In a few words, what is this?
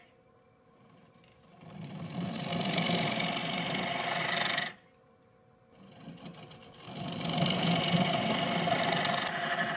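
wood lathe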